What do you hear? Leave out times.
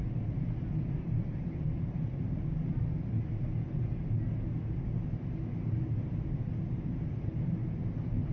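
Steady low rumble of a Boeing 777-300ER heard inside the passenger cabin in flight: engine and airflow noise on the descent, with no change in pitch or loudness.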